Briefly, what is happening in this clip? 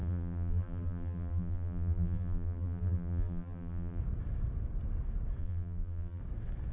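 Wind noise on a helmet-mounted camera's microphone, over a steady low rumble of mountainboard wheels rolling down a gravel trail.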